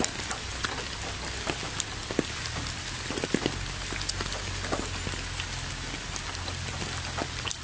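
Rain falling, with scattered single drops ticking irregularly onto hard surfaces and leaves over a light hiss.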